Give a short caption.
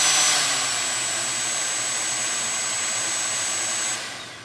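Brushless motor and propeller on a thrust stand running an automated throttle step test.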